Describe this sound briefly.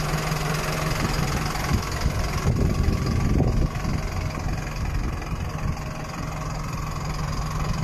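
Mercedes-Benz Atego 1018 diesel engine idling steadily.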